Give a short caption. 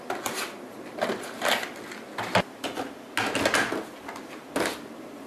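Small hard plastic and metal desk items, such as remote controls, a calculator, a stapler and a hole punch, clattering and knocking as they are lifted out of a drawer and set down on a table.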